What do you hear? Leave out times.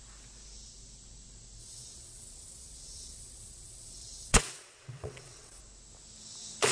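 A single shot from a .45 ACP Glock 21 pistol.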